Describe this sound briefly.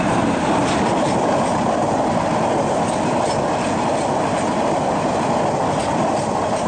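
London Underground 1996-stock Jubilee line train running past on surface track, wheels clicking over rail joints and points with a steady running drone.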